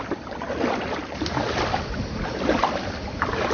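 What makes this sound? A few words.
leaves in pot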